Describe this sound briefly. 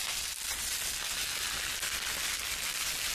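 Bubble wrap crumpled and squeezed between hands close to the microphones, a dense continuous crinkling crackle.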